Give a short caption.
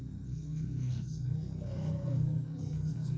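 A steady low rumble, with faint rustling as a cloth is handled and folded.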